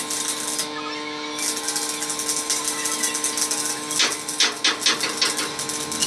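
Stick arc welding on steel plate: the arc crackles and sizzles steadily. It breaks off for under a second twice, about half a second in and near the end, and gives several sharp pops of spatter in the second half. A steady hum runs underneath.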